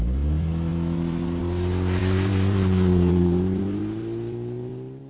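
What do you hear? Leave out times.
Audi TT's engine accelerating hard up a dirt road, with tyres on loose gravel.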